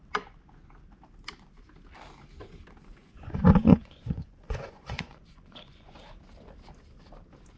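Screwdriver working the screws along the metal rail of a convertible top frame: scattered small clicks and scrapes of metal, with a louder rasping scrape about three and a half seconds in.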